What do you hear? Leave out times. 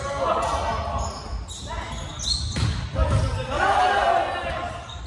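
Indoor volleyball rally: the ball being struck and hitting the hardwood floor, with players and spectators shouting throughout, echoing in a large gym.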